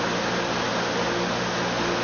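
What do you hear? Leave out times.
Steady rush of blowing air with a constant low hum, as from a blower pushing air through sheet-metal ductwork.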